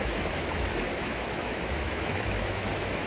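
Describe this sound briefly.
Shallow river riffle rushing steadily: a continuous, even hiss of flowing water, with a low rumble underneath.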